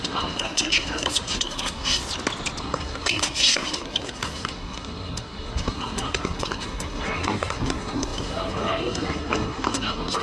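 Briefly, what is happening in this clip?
Tennis rally on an outdoor hard court: a quick series of sharp knocks of racket strings hitting the ball and the ball bouncing.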